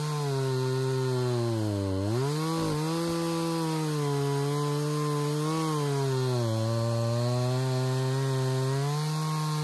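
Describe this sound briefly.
Poulan Pro PR5020 50cc two-stroke chainsaw running at full throttle through a log, its pitch sagging briefly as it loads in the cut.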